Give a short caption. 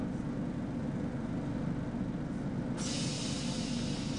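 Inside the cabin of a Roslagsbanan X10p electric multiple unit standing at a platform: a steady low hum from the train's onboard equipment.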